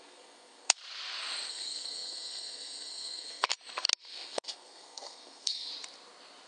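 A single sharp crack about half a second in, an FX Impact .25 PCP air rifle firing. It is followed by a steady hiss and then a quick cluster of clicks and knocks about three and a half to four and a half seconds in.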